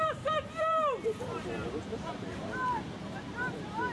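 A loud, high-pitched shout of three drawn-out syllables in the first second, then fainter calls from other voices, with wind rumbling on the microphone.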